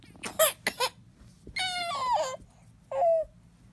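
A six-month-old baby's high-pitched vocalizing: a few short sounds about half a second in, then a longer gliding squeal about two seconds in and a shorter falling one about a second later.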